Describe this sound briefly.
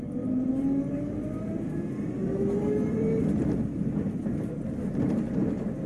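City bus accelerating, heard from inside the passenger cabin.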